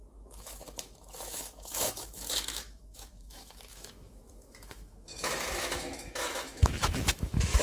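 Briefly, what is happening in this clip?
Masking tape being peeled off a wrinkle-painted valve cover in several ripping pulls.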